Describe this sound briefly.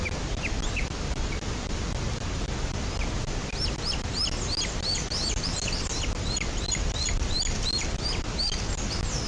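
Birds chirping: runs of thin, high, quick chirps that come and go, over a low steady background rumble.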